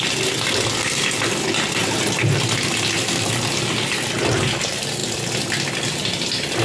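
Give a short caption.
Water running steadily in a twin-tub washing machine.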